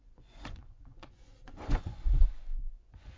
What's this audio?
Sound effects > Objects / House appliances
Wooden Drawer 04
drawer, open, wooden